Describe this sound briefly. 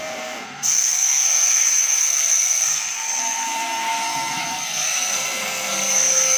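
CNC carpet cutting machine running as its head cuts plush carpet.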